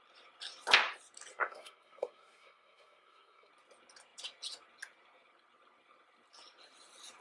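Pages of a photobook being turned by hand: one loud paper swish about half a second in, then softer paper rustles and small ticks as the book is handled.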